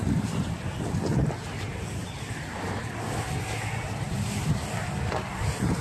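Wind rumbling on the microphone outdoors, with faint footsteps on grass as the camera is carried along, and a small click about five seconds in.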